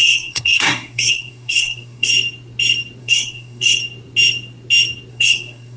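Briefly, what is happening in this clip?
Piezo buzzer on an SSRT weigh scale motherboard beeping on power-up while the display runs its self-test. It gives one longer high beep with a sharp click.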